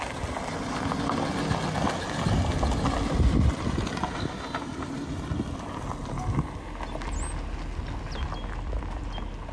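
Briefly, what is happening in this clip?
Engine of a lowered Nissan 180SX-style car running as it rolls slowly over a gravel driveway, with the tyres crunching on the stones.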